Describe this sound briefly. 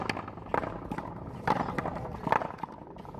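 A paddleball rally.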